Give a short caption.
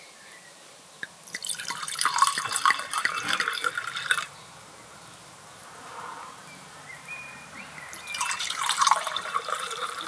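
A drink poured into two cut-crystal glasses, one after the other.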